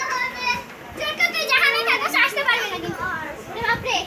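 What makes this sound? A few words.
children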